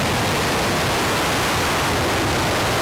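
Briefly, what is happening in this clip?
RS-25 liquid-hydrogen/liquid-oxygen rocket engine, the former space shuttle main engine, firing steadily during a static test: a loud, even rush of noise spread across low and high pitches, with no change in level.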